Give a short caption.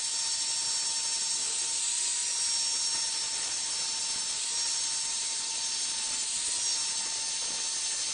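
Angle grinder running steadily, its disc grinding rust off a steel knife blade: a constant high motor whine over a hissing scrape.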